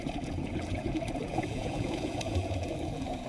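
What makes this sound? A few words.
scuba bubbles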